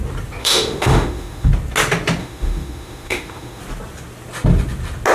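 Finger snapping: about seven sharp snaps at uneven spacing, with soft low thuds between them.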